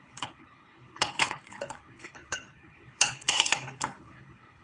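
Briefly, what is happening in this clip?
Serving utensils clinking and scraping against plates and a bowl as food is dished out.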